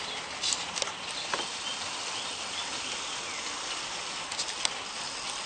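Steady rain falling, an even hiss, with a few sharp ticks scattered through.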